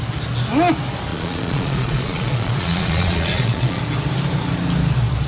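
Road traffic: a motor vehicle engine running close by, swelling and easing as it passes, with a brief voiced sound that rises and falls in pitch about a second in.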